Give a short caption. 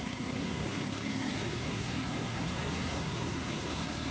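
Polaris 500 ATV engine on Tatou 4S tracks, running hard under load through deep snow, its pitch rising and falling.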